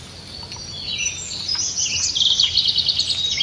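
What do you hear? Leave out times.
Wild songbirds singing.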